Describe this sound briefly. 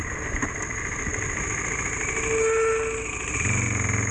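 Adventure motorcycle engine running on a dirt trail, its rumble swelling and easing as the throttle opens and closes.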